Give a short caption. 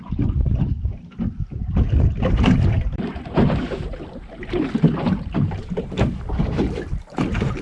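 Wind buffeting an action camera's microphone, with knocks from handling, over open water on a boat.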